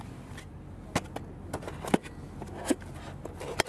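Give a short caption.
Steel scissor jack and lug wrench being handled and pressed into a foam storage tray: irregular metal clicks and knocks, with short rubbing squeaks of the foam.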